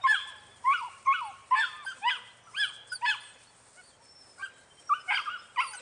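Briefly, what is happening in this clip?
Nine-week-old Belgian Malinois puppy giving rapid high-pitched yips and whines in excited bursts during rag play.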